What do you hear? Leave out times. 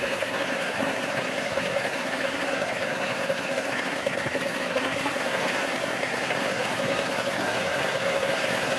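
Ride-on thermoplastic road marking machine's 21 hp Honda gasoline engine running steadily as the machine drives along laying a line.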